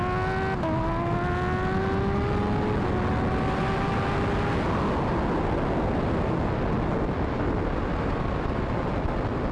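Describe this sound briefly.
Kawasaki H2 motorcycle's supercharged inline-four accelerating hard under full throttle.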